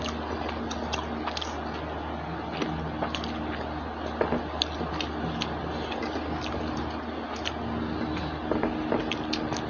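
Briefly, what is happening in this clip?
Close-miked eating sounds: chewing and many small wet clicks and smacks as rice and fried fish are eaten by hand, over a steady low hum.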